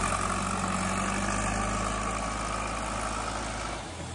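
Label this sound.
diesel engine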